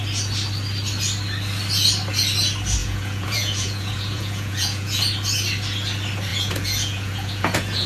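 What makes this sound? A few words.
seed sack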